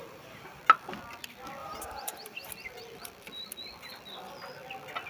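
A single sharp click of steel tools on the valve rocker gear about a second in, during a tappet clearance adjustment with screwdriver and feeler gauge. Birds chirp faintly and distant calls are heard in the background.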